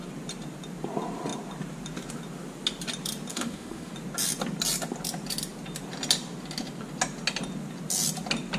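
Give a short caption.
9/16 ratchet wrench clicking in short runs, with pauses between, as nuts are snugged up on a steel three-point quick hitch, with occasional metal clinks.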